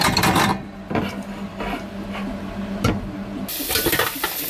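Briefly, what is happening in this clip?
Cafe dishware and utensils being handled.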